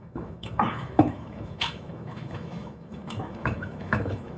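Close-up eating sounds: a drink of water swallowed from a small glass, the glass set down on the table, then fingers mixing rice and mutton curry on a plate. Several sharp clicks and knocks, the loudest about a second in.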